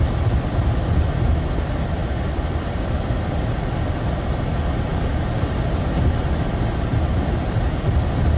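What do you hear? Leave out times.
Steady road and engine noise inside the cabin of a car driving at highway speed, a low rumble with a hiss of tyres and wind above it.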